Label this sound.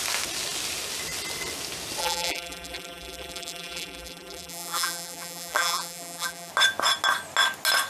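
frying pan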